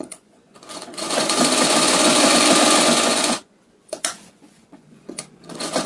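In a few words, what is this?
sewing machine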